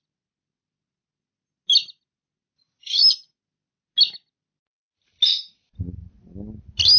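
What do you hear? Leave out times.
Sintar rail calls on a bird-lure recording.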